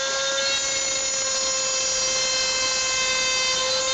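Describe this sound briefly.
Dremel rotary tool spinning at high speed as the spindle of a homemade CNC router, its bit engraving a red plastic sheet: a loud, steady high-pitched whine.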